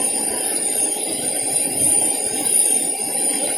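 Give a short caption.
Water boiling in a wok over a wood fire, giving a steady rushing bubble, with a steady high-pitched ringing hiss above it.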